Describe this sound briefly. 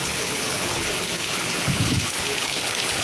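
Heavy rain falling on a cobbled street, a steady hiss.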